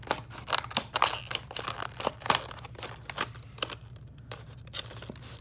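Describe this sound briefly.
Clear plastic blister packaging of a die-cast toy car being crinkled, torn and pried open by hand, in a long run of irregular crackles and sharp snaps, over a steady low hum.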